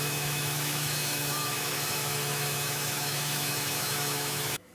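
Electric orbital sheet sander running steadily on a plywood panel: a constant motor hum under the hiss of sandpaper on wood. It switches off suddenly near the end.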